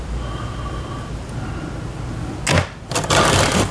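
A sharp click, then the crinkle of a clear plastic parts bag being lifted out of a cardboard kit box near the end.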